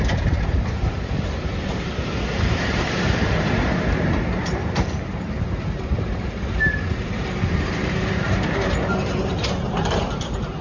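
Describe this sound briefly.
Heavy traffic on an unpaved, dusty road: a bus and other vehicles rumbling with engine and tyre noise on the dirt and gravel.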